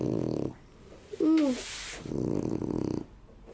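A dog growling in two low, rough spells, with a short falling whine-like call and a brief rustle between them.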